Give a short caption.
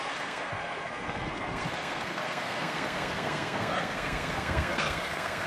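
Steady rush of splashing water from a floating pond aerator.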